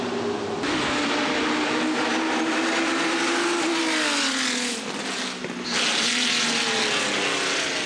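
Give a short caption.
Porsche 911 RSR 2.1 Turbo's turbocharged 2.1-litre flat-six racing engine accelerating hard through the gears over several passes. Its pitch climbs and drops back at each upshift.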